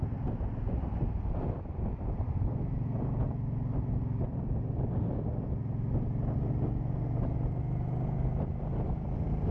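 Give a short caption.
Heavy wind noise buffeting a helmet-mounted GoPro in an open skeleton housing, over the steady low drone of a 2005 Suzuki Boulevard C50's 805 cc V-twin cruising at road speed.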